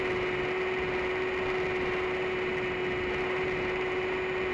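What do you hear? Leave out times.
Electric motor and pusher propeller of an XUAV Skysurfer foam plane in flight, heard through its onboard camera's microphone: a steady, loud whine over rushing wind.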